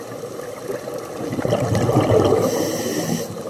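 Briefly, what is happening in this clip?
Scuba breathing heard underwater: faint water noise with scattered clicks.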